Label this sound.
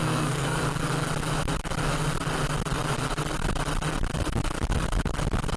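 drone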